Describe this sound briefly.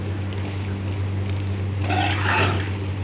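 A slotted metal spatula scraping and stirring cooked macaroni in a metal pot.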